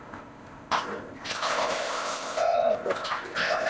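A cooler of ice water dumped from above splashing down onto a man: a sudden hit about a second in, then a second or so of heavy splashing. He cries out with the cold shock, and laughter starts at the very end.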